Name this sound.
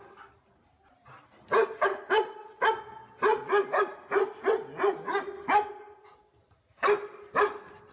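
dog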